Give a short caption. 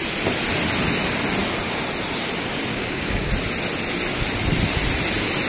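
Steady rush of wind and choppy lake waves washing along the shore.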